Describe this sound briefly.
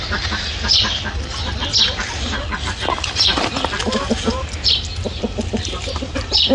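Small knife cutting through a red onion held in the hand.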